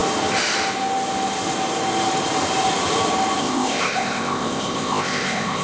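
Keihan 6000 series electric train running past, its 33-year-old traction motors whining in steady tones over the rumble of the wheels on the rails; a second, higher whine takes over about three seconds in.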